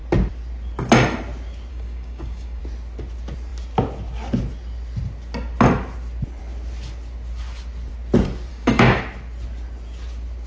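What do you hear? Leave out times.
Chef's knife blade knocking against a wooden cutting board as it cuts through soft dough: about seven sharp knocks at uneven intervals.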